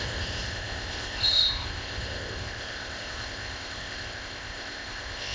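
Steady rush of water pumped over an artificial flowboarding sheet wave, with a constant low pump hum beneath it. A short high chirp sounds about a second in.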